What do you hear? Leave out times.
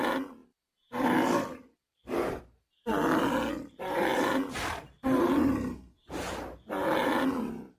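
African buffalo calling in a series of deep, moo-like bellows and grunts.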